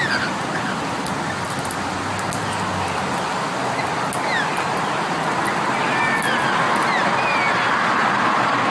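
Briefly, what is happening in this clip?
Road traffic.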